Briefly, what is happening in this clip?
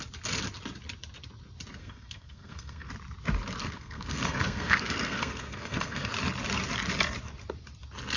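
Irregular rustling and crinkling with scattered light clicks, like things being handled up close.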